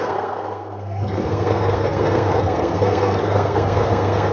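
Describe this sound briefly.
Three-chamber lottery draw machine releasing its numbered balls and mixing them.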